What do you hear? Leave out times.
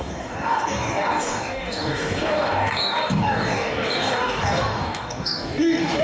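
Crowd voices and shouts echoing around a gymnasium during a basketball game, with a basketball bouncing on the hardwood court in several irregular thumps.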